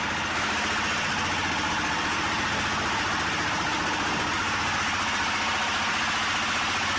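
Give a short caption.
Bored-out ZS1115 single-cylinder diesel driving a boat, running steady and loud with the throttle wide open. The engine is at full throttle and still not loaded enough, which the builder takes as a sign that it needs a larger propeller.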